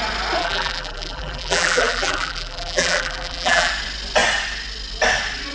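A person coughing, a run of about six short coughs less than a second apart that begins a little under two seconds in.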